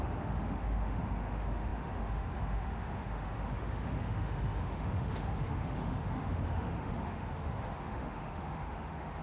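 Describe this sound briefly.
Outdoor background rumble that eases off over time.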